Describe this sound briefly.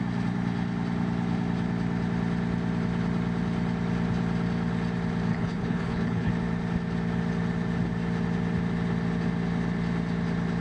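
2003 John Deere 400D articulated haul truck's Mercedes-Benz six-cylinder turbo diesel running steadily at idle.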